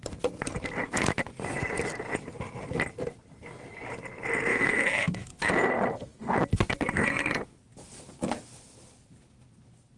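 Clip-on lapel microphone being unclipped from a tie and handled, rubbing against clothing with a run of clicks, scrapes and rustles. The sharpest knock comes about six and a half seconds in, and the handling stops about a second later.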